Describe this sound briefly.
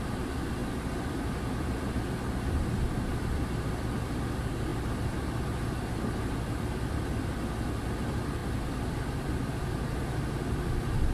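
Lorry's diesel engine running steadily in a low gear, heard from inside the cab, holding the truck back on a snowy descent by engine braking alone, with no retarder or service brakes.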